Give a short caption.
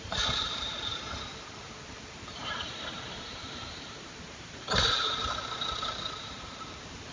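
A man snoring in his sleep.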